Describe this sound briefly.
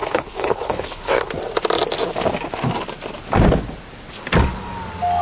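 Light knocks and rustles as a wooden cover panel is pressed into a kei truck's door window frame.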